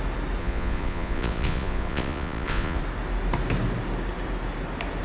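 Computer keyboard keystrokes: about eight separate, irregularly spaced key clicks over a steady low hum.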